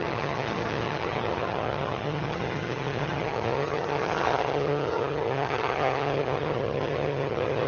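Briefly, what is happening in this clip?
Dirt-track modified race cars' V8 engines running hard in a pack, the engine pitch falling and rising again as the cars pass through the turns and down the straights.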